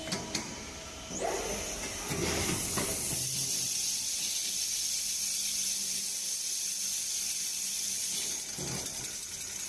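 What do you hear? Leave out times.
Automatic cookware edge-turning and deburring machine working on pressure cooker bodies.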